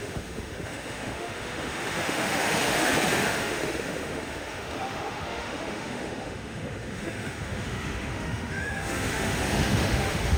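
Small Mediterranean waves breaking and washing up a sandy beach, the surf swelling twice. Wind gusts buffet the microphone.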